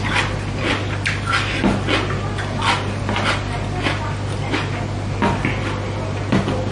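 A person eating papaya salad and rice noodles: wet chewing and mouth smacks, short and irregular, about one or two a second.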